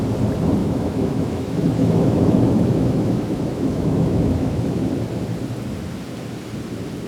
Soundscapes > Nature
LLUVIA-TRUENOS FUERTES
Que viva el sonido.
rain, storm, naturalsound, soundfield, thunder